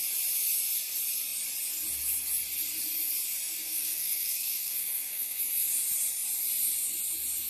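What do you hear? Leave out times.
Smith oxy-LPG jeweller's torch with a size 7 tip, its flame hissing steadily at high regulator pressure as it melts scrap silver in a crucible.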